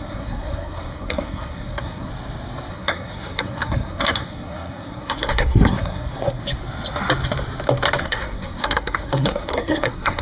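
Scattered clicks, knocks and rubbing as a rubber-and-plastic cold air intake tube and its metal hose clamps are worked back into place over an engine, with a few duller thumps.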